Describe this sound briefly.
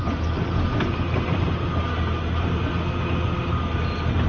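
Volvo tracked excavator's diesel engine running steadily while the hydraulic arm works the bucket, with a few faint knocks.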